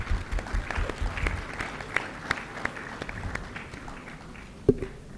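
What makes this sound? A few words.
applause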